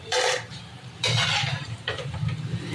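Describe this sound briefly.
A steel slotted spoon scrapes and knocks against a frying pan while fried paneer pakoras are lifted out of the oil.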